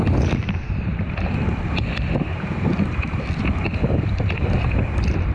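Wind buffeting a GoPro's microphone aboard a 420 sailing dinghy under way in strong wind, over rushing water, with many short sharp hits throughout.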